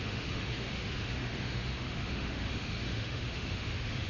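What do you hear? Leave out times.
Loud, steady wind rush and propeller-engine noise at the open door of a skydiving jump plane in flight.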